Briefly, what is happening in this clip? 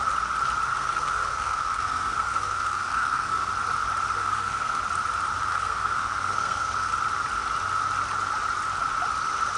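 A dense chorus of cicadas makes one steady, unbroken drone over the babble of a shallow rocky stream.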